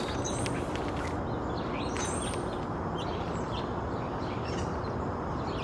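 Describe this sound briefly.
Outdoor ambience: a steady background hum with faint, scattered bird chirps.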